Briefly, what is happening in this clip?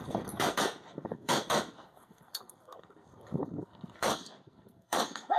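Gunfire in a practical-shooting stage: quick strings and pairs of shots, several clusters separated by short pauses.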